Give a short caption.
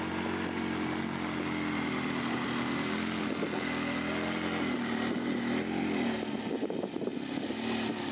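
Arctic Cat Wildcat side-by-side's engine revving up and down under load as it crawls up a steep rock ledge.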